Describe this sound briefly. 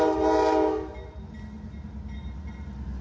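GE CW44AC diesel freight locomotives running past with a loud low engine rumble.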